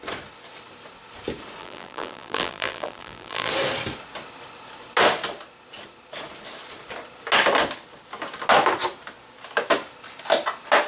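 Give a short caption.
Hard plastic toy race-track pieces clicking and clattering as they are unclipped, handled and stacked into a plastic storage crate: irregular sharp snaps and knocks.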